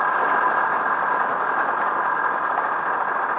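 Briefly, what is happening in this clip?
Motorcycle engine running steadily under way, the sound even and unbroken.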